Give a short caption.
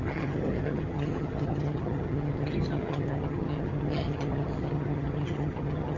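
Cabin noise of an Airbus A330-300 on its landing rollout with spoilers raised: a steady low roar of engines, airflow and wheels on the runway that slowly grows quieter as the aircraft slows, with small clicks and rattles.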